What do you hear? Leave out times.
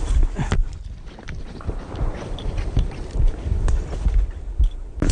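Footsteps and brushing through dry grass, twigs and fallen leaves while walking, in irregular crunches and rustles, over a steady low rumble of wind and handling on the microphone.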